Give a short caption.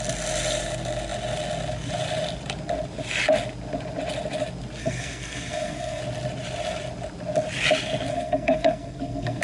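Small plastic bags of 3 mm beads rustling as they are handled, with light clicks of beads and of a plastic compartment organizer box.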